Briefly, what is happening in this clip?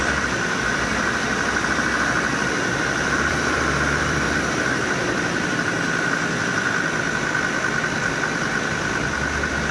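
Land Rover Defender Td5's five-cylinder turbodiesel running steadily at low revs, a deep rumble with a steady high whine over it.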